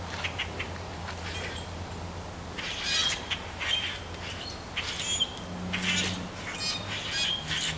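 A flock of blackbirds calling from a tree: many short, overlapping calls, scattered at first and growing busier from about a third of the way in.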